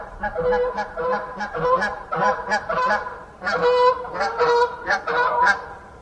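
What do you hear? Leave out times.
A flock of geese honking.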